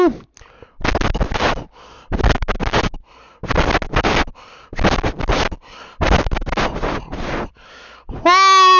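A man imitating a departing train with his voice through cupped hands: a held horn-like hoot, then about five loud chuffing puffs roughly a second apart, then a second hoot near the end.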